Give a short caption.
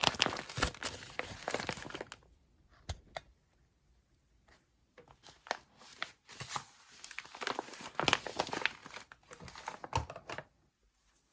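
Thick plastic MRE meal bag crinkling and rustling as it is handled, in several bursts with quiet pauses between.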